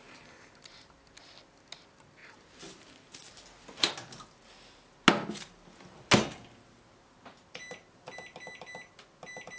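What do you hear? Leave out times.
Kitchen handling sounds: plastic cling film pulled off its roll and stretched over a bowl, with scattered knocks and clunks.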